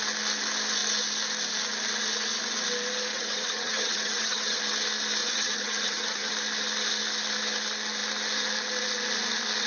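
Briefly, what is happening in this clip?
Small CNC router milling an adaptive pocket in foam: the spindle runs with a steady hum and hiss.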